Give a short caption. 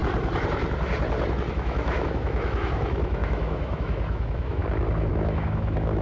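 Huey-type two-bladed firefighting helicopter flying low overhead: loud rapid chop of the rotor blades over a steady engine drone.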